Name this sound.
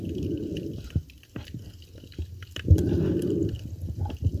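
snorkel breathing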